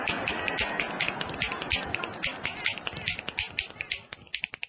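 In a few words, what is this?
finger snap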